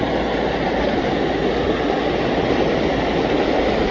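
Steady rush of water pouring out through a spillway into a tidal channel, an even, constant roar.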